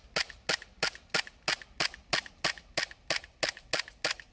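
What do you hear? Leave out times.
CO2 blowback airsoft replica of the FN Five-seven pistol firing.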